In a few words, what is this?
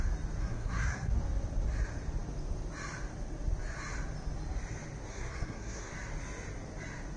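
animal call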